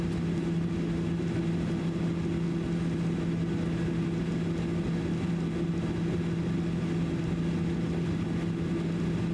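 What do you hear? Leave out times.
Cabin noise inside a Boeing 737-800 while it taxis. The CFM56-7B jet engines at low taxi thrust give a steady two-note hum over a rumbling roar.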